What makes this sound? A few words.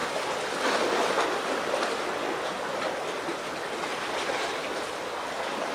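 ocean waves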